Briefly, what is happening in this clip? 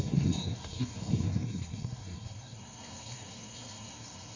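Outdoor pond ambience.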